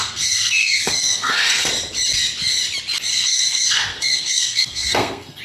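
Many parrots squawking and screeching at once, a dense run of shrill overlapping calls, with a dull knock about five seconds in.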